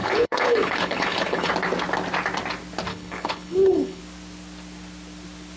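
Small audience applauding, the clapping thinning out and dying away over about four seconds, with a couple of short hooting calls from the room. A faint steady hum is left once the clapping stops.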